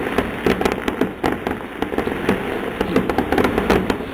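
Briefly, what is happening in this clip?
Aerial fireworks shells bursting in a rapid barrage of bangs and crackling.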